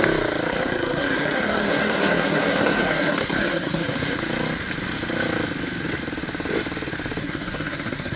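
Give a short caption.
Dirt bike engine running under load along a rough trail, its pitch rising and falling repeatedly as the throttle is opened and closed.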